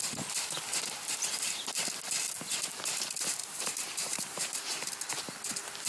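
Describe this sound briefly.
Appaloosa mare's hooves beating faintly and rhythmically on sand footing as she trots on the lunge line, a choppy, tired trot.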